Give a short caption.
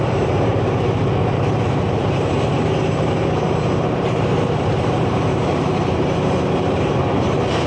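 Diesel-electric freight locomotives passing at close range under power: a loud, steady engine drone that does not let up.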